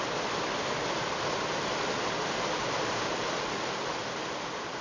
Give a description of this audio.
stream, small waterfall, Zoom H2n MS+ XY